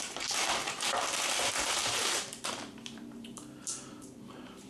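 Clear plastic bag crinkling and rustling loudly for about two and a half seconds as power cables are pulled out of it, then quieter cable handling with a single click.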